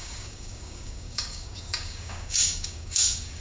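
A pocket lighter being struck several times: sharp scraping clicks of the flint wheel, the two loudest just past halfway and about three seconds in, the lighter catching to heat solder on the wire joints. A low steady hum runs underneath.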